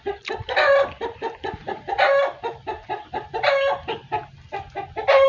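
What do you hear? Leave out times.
Chickens clucking.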